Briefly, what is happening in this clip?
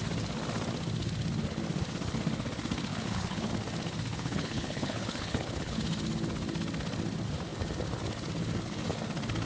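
Mi-172 helicopter's twin turboshaft engines running steadily on the ground with the main rotor turning, a thin high turbine whine over the low rotor and engine noise, during an engine power check.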